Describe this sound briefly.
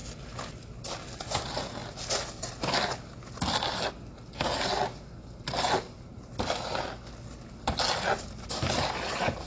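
Wet mortar being mixed by hand in a plastic mixing bin.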